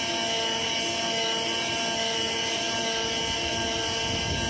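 CNC flatbed cutter working a sheet of corrugated cardboard: a loud, steady mechanical whine, with the tool head's motors humming on and off as the head moves and cuts.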